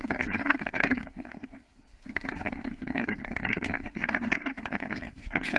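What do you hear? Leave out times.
Hard rain and wind on a canvas wall tent, heard from inside the doorway, coming and going in uneven surges with brief lulls.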